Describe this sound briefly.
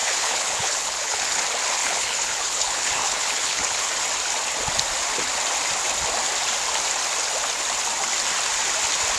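Small waves lapping steadily at the loch shore, a continuous rush of water.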